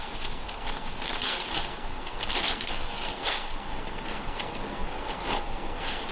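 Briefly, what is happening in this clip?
English ivy vines being torn and stripped from a tree trunk.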